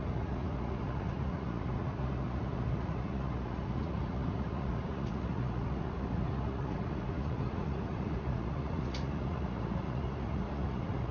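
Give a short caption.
Steady cabin noise inside a Boeing 777-300ER airliner in flight: an even, low rumble of engines and airflow. A few faint light clicks come through now and then.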